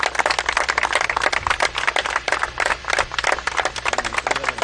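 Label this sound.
applause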